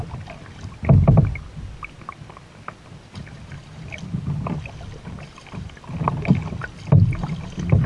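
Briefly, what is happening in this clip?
Kayak paddling: a double-bladed paddle dipping and splashing in the water, with irregular low thumps from the plastic kayak. The strokes come in bunches.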